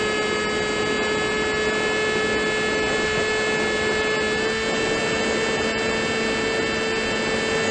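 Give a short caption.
Wing Wing Z-84 flying wing's electric motor and pusher propeller whining steadily in flight, picked up by the onboard camera, its pitch stepping slightly a few times as the throttle shifts.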